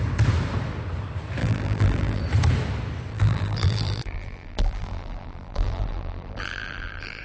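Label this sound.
basketball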